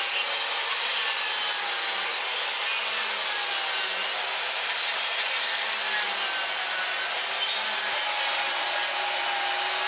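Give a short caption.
Corded Stihl MSE electric chainsaw running and cutting into a wood block, its motor pitch wavering as the chain bites and eases.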